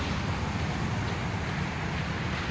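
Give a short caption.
Ocean surf breaking and washing up a sandy beach, a steady even rush of noise.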